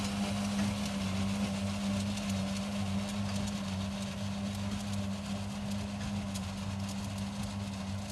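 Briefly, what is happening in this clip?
Tractor engine and large square baler working in straw: a steady, loud mechanical drone with a low hum that slowly fades as the rig pulls away.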